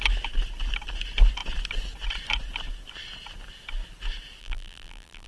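A person's running footsteps on snow, heard up close from a body-worn camera: a quick run of thumps that grows quieter and sparser after about three seconds as the pace eases.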